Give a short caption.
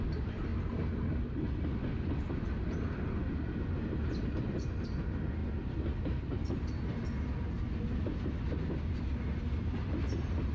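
Freight train's covered hoppers and tank cars rolling past close by: a steady loud rumble of steel wheels on the rails, with scattered sharp clicks from the wheels.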